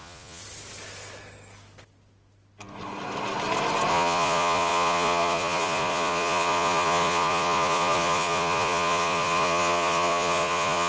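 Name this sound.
lathe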